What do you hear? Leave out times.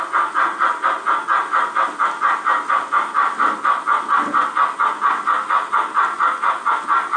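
Chuffing sound of an H0-scale model steam tank locomotive.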